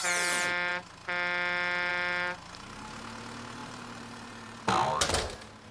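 Two blasts of a truck air horn, the second longer, over a steady engine hum. About four and a half seconds in comes a loud crash with a falling sweep, as the toy dump truck tips over.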